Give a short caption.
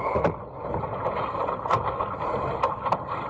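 Water rushing and slapping along the hull of a single-handed sailing dinghy under way, with wind buffeting the microphone and frequent sharp ticks of spray.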